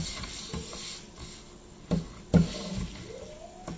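Paper strips being slid across and patted down on a wooden tabletop, a light rustle with a few sharp taps about two and two and a half seconds in.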